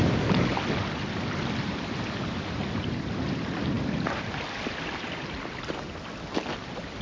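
Wind blowing across the microphone, a steady rushing and buffeting that starts abruptly about a third of half a second in, after a brief gap of silence.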